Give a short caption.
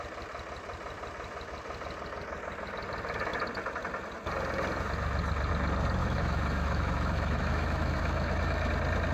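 Ford 4610 tractor's three-cylinder diesel engine pulling a trolley loaded with firewood.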